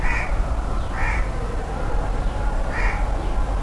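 A bird calling three times outdoors: short calls, the first two about a second apart and the third about two seconds later.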